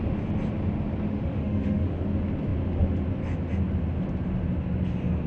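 Steady low engine hum and road rumble heard from inside a moving tour bus.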